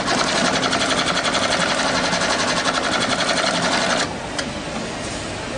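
GR-268 double-thread seated inseam sewing machine stitching a shoe in a rapid, even rhythm, stopping abruptly a little over three and a half seconds in. A quieter steady hum with a few light ticks follows.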